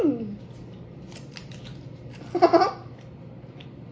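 A child's voice makes a short sliding 'mmm' sound, rising then falling in pitch, right at the start. A short giggle follows about two and a half seconds in, with a few faint clicks in between, over a faint steady low hum.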